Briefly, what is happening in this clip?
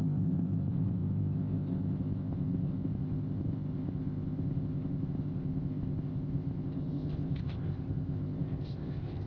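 Steady cabin drone of a jet airliner in flight, from the engines and airflow, heavy in the low end.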